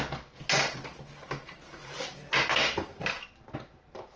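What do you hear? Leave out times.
Packaging of a hockey card box being handled: a cardboard outer box taken off a metal tin, with irregular clicks, knocks and scrapes as the tin is set down and its lid opened.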